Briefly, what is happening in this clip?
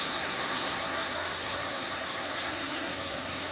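Heavy diesel truck engines running steadily close by on a slushy road.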